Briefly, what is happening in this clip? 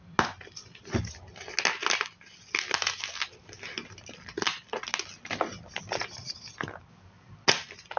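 Dyed, reformed gym chalk blocks being crushed and crumbled by hand: a continual run of irregular dry crunches and snaps, with crumbling grit in between.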